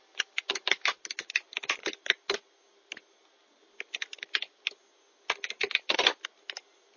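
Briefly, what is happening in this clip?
Typing on a computer keyboard.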